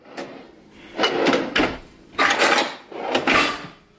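Kitchen drawers being slid open and pushed shut, four times in quick succession, some closing with a dull thud.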